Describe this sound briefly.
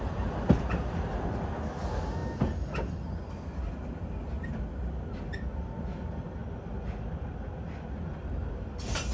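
Selfkant heritage steam train running on the track.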